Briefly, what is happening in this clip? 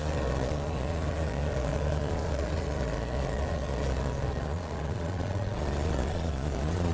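Vehicle engine running steadily as it drives slowly along a bumpy dirt farm track, heard from inside the cab.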